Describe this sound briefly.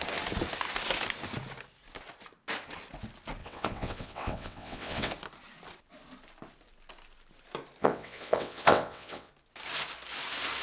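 Packing paper and plastic wrapping crinkling and rustling in irregular handled bursts as items are unpacked from a cardboard box.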